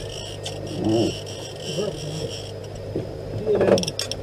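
Steady low hum of the boat's motor, with muffled voices in the background and a few sharp clicks near the end.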